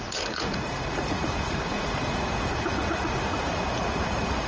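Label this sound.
socket wrench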